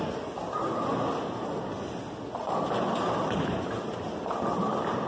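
Bowling ball rolling down the lane, then crashing into the pins about two and a half seconds in, over the steady rumble and clatter of a bowling alley.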